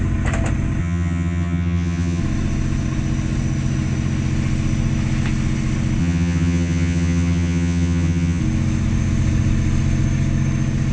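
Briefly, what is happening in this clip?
Ship's engine running steadily, heard inside the wheelhouse as a low, even hum.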